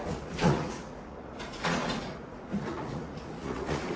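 A cardboard shipping box being opened: packing tape slit with a knife and pulled away, with cardboard scraping, in a few short rasping rips, the loudest about half a second in.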